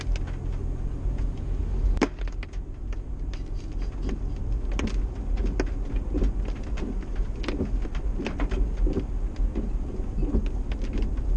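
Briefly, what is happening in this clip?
Vehicle heard from inside the cabin while driving on a wet road: a steady low engine and road drone, with irregular ticks and taps of water drops hitting the windscreen and body as the wipers run.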